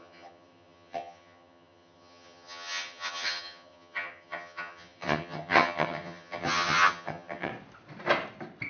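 Metal clinking, knocking and scraping as a steel bolt and hand tools are handled and the bolt is worked through the lower control arm's front silent-block bushing and bracket. Starts about two and a half seconds in and is busiest in the middle.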